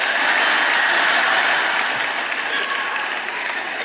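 Large audience applauding, swelling to a peak about a second in and then slowly dying away.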